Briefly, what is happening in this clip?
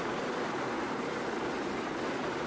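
MH-65 Dolphin helicopter hovering overhead.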